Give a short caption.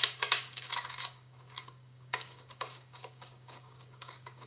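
Metal and plastic office-chair parts being handled and fitted together: three bursts of clicking, rattling and scraping as the backrest bracket is lined up on the seat mechanism for its screws, over a steady low hum.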